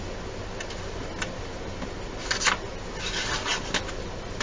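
Scissors snipping through a sheet of fish paper: a short cut a little past two seconds in, then a longer stretch of cutting a little after three seconds, over a steady low hum.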